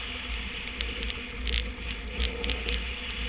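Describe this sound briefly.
Rally car engine running hard under load on a dirt course, its pitch rising and falling as the car accelerates and slows for turns. Tyres on loose dirt, a few clicks of stones against the body, and heavy wind rumble on the microphone run under it.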